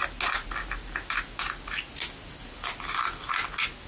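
Small plastic screw caps of a two-compartment case being handled and unscrewed: a string of light, irregular plastic clicks and ticks, about a dozen in all.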